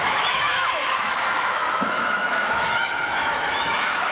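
Gym ambience of a volleyball rally: sneakers squeaking on the hardwood court, a ball thud, and the chatter of players and spectators.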